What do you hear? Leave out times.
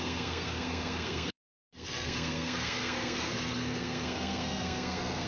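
Trailer-mounted wood chipper running loud and steady under load as pine branches are fed into it and chipped.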